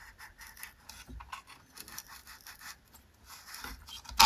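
A small gear being pushed and twisted into a hole in a cardboard template: faint scratching and rustling of cardboard with small clicks, then a sharper knock near the end.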